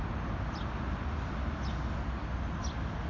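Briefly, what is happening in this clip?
Steady city street traffic noise.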